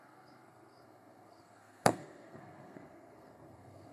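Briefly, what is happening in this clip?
Distant aerial firework shells bursting.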